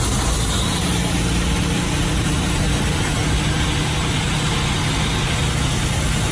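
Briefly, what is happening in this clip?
Freightliner Cascadia semi truck's diesel engine running steadily under load with road noise, heard from inside the cab as it climbs a curving ramp.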